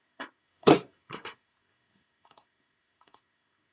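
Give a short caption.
Sealed cardboard trading-card hobby box being handled and set on a table: a quick string of knocks and clicks.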